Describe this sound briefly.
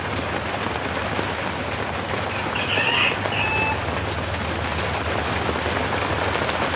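Steady tropical-storm rain falling, an even hiss.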